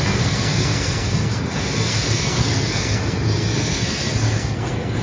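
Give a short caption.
Freight train of covered hopper cars rolling across a steel truss railroad bridge: a steady low drone with a hiss on top.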